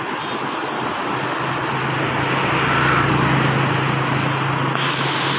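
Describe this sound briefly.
Fast muddy floodwater rushing, a steady roar.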